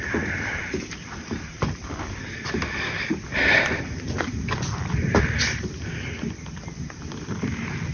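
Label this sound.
footsteps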